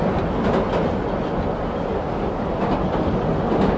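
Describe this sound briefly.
Train running along the rails: a steady rumble of wheels on track, with occasional clacks of the wheels over rail joints.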